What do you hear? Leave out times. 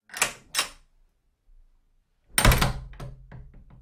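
Farm door latch and door worked over and over, with silence between each go: rattling clicks, quick double clicks of the metal latch, and heavy shuts that thud and ring on briefly.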